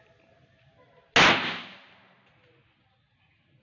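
A single pistol shot about one and a half seconds in: one sharp crack with a short echo fading after it.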